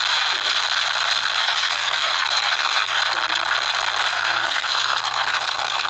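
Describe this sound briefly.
Tornado-force wind and rain blasting the microphone, a loud, steady hissing roar.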